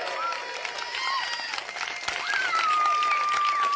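A small crowd clapping, with cheering voices calling out over the applause and one long, high, held cheer through the second half.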